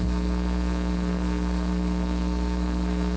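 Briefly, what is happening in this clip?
Steady electrical mains hum.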